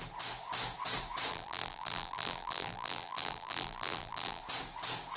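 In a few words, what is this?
jump rope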